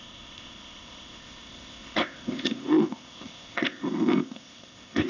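Chilli chicken being stirred in a pan: a few scraping knocks of the spoon against the pan from about halfway in, over a steady low hum.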